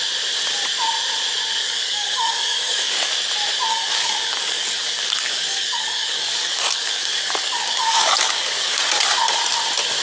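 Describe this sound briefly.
Tropical forest ambience: a steady drone of insects.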